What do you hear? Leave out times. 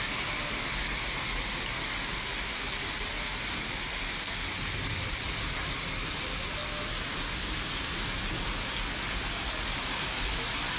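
Heavy rain pouring onto a flooded street and pavement.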